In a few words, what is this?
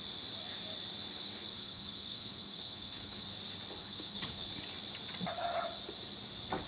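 insects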